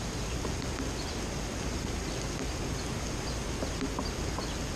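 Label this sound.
stream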